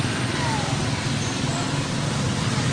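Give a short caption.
Steady low outdoor rumble with no distinct events, with faint voices in the background.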